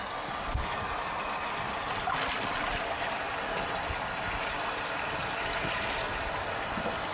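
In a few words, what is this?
running water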